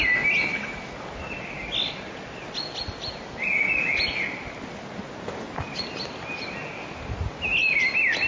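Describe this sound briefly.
Small songbirds singing faintly.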